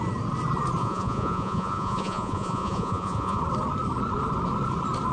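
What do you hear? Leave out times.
Many caged zebra doves (perkutut) cooing at once, a dense unbroken chorus of overlapping warbling coos over a steady low background rumble.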